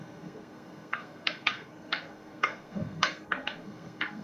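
Chalk writing on a blackboard: a faint, irregular string of short taps and scratches, one per stroke.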